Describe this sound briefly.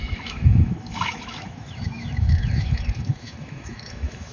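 Water splashing as a hooked rohu carp thrashes at the surface, with repeated low rumbling thumps on the microphone.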